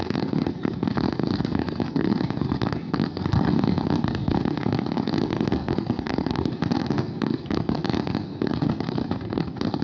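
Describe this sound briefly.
Fireworks display firing a continuous barrage: a dense, unbroken run of bangs and crackling with no pauses.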